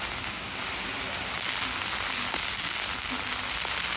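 Hiss and crackle of an early-1930s optical film soundtrack, steady, with a few faint clicks scattered through it.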